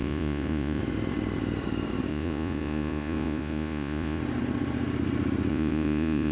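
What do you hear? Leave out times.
Triumph Scrambler motorcycle engine heard from the rider's seat, pulling through city riding. Its pitch climbs several times and drops back at the gear changes, with brief dips in level at the shifts.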